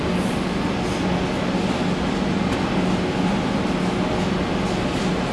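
Steady hum and ventilation noise from a stationary CAF M300 metro train's on-board equipment, with a low hum that wavers slightly in strength.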